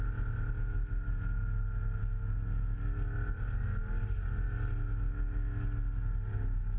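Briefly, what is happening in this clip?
Shortened Holden Commodore wagon doing a burnout: the engine is held at high revs that waver up and down while the rear tyres spin and smoke, heard from a camera fixed to the car's flank.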